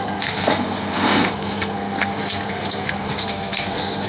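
A fresh lemon squeezed by hand over a bowl of oil and spices, its juice dripping and pattering into the liquid, with small wet squishes and irregular soft clicks.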